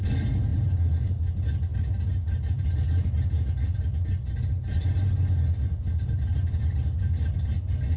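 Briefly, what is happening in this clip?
Vortec 383 stroker small-block V8 in a 1978 El Camino starting: a brief cranking sound.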